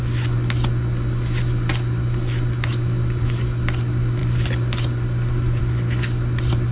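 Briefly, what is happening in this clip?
Disney Lorcana trading cards being slid and flipped one at a time in the hand: a string of short, irregular swishes and clicks, over a steady low hum.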